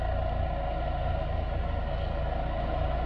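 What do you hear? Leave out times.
Air ambulance helicopter running on the ground during start-up, its rotor turning: a steady turbine whine over a low rotor rumble.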